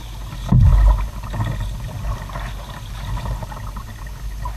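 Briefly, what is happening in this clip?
Kayak being paddled along calm water: paddle strokes swishing and dripping, over a steady low rumble through the hull, picked up by a camera mounted on the bow.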